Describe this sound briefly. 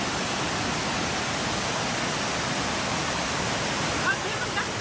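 Rushing water from a rocky cascading stream and waterfall, a steady loud hiss.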